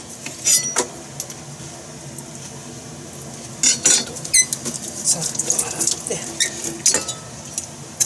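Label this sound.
knife chopping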